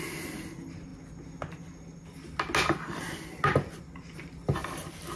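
Small metal tins handled and set down on a wooden tabletop: a soft rustle, then a few sharp metallic clacks, the loudest about two and a half and three and a half seconds in.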